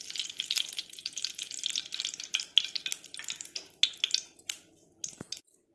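Cooking oil poured into a hot, dry aluminium kadai, sizzling and crackling with many sharp pops; the crackle dies away about five seconds in. A single light knock comes near the end.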